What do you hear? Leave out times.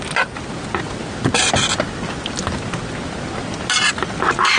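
Metal serving spoon scraping and clinking against a stainless steel camping pan as thick, saucy pasta and soya chunks are scooped out into a plastic bowl, in about five short scraping strokes with a few sharp clicks between them.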